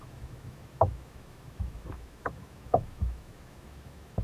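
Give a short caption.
Irregular soft knocks and taps of gear being handled aboard a sit-on-top kayak, about ten in all, over a faint low hum.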